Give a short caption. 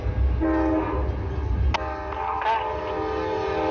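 Nathan K5LA five-chime air horn on a GE P42DC locomotive sounding several blasts.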